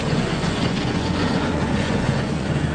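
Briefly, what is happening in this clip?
Dog sled running over packed snow behind a husky team: a steady rushing, crunching noise of runners and paws on snow, with wind on the microphone.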